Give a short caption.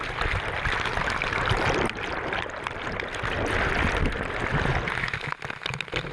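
Waterfall pouring and splashing into a pool close by, water beating and gurgling around a camera held in the spray.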